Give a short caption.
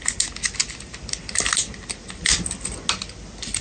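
Irregular small plastic clicks and taps from an S.H.Figuarts action figure being handled and its limbs moved, with light rustling of plastic wrap.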